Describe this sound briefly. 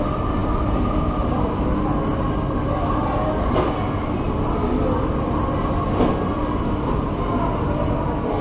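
Steady machine noise: a low, even rumble with a constant hum through it, and a few faint clicks.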